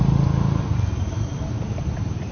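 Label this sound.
vehicle engine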